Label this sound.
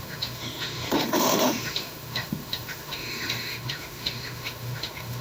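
clock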